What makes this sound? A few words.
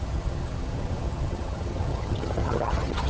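water splashing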